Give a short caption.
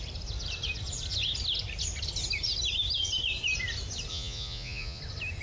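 Songbirds singing in a busy spring chorus: runs of fast high trills and chirps come and go, over a faint low steady rumble.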